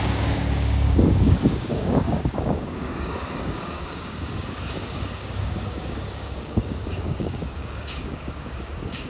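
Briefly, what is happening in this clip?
Transit buses driving on a wet road.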